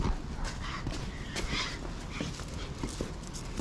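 Footsteps on stone paving and concrete steps, an irregular run of hard clicks and knocks, with plastic shopping bags rustling.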